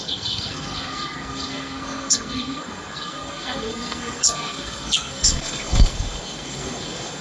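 Small garden songbirds calling: a handful of short, sharp, high chirps scattered through the middle, over faint twittering. A dull low thump about five and a half seconds in is the loudest sound.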